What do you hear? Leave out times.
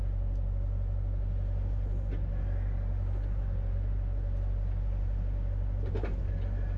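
John Deere 60G mini excavator's diesel engine running steadily, with a low rumble and a steady hum, and three or four sharp knocks spread through as the machine works, each followed briefly by a faint whine.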